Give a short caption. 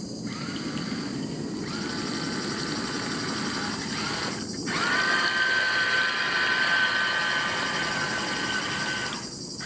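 Small electric motor of a 1/30-scale Nikko Aquasplit radio-controlled racing boat whining as the boat runs. The pitch shifts with the throttle, and the motor cuts out briefly several times.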